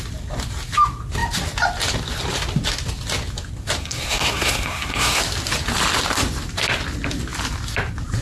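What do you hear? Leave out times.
Airedale Terrier puppies, about five weeks old, play-fighting: scuffling and scratching of paws on a fabric blanket, with short high whimpers and squeaks now and then.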